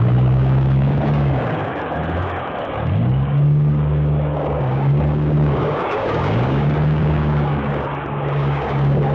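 Stock 2001 Honda Civic EX coupe's four-cylinder engine working under throttle while the car slides on trays: the revs drop sharply and climb back three times, then hold steady, over a constant rushing noise.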